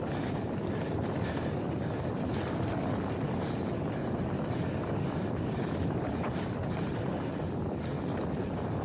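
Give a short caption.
Wind rushing over the microphone and mountain bike tyres rolling over sandy dirt, a steady loud noise with a couple of sharp knocks from the bike.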